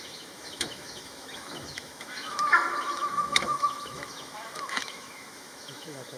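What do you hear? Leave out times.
Forest ambience with scattered short animal or bird calls.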